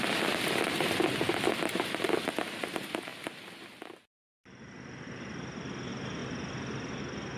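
Rain falling and pattering on rock and leaves, with many close drop impacts, fading out about four seconds in. After a short silence, a quieter steady hiss with a faint high steady tone follows.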